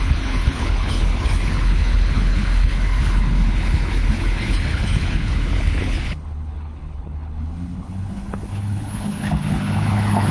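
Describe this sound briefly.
Irish Rail 22000 Class diesel multiple unit pulling away.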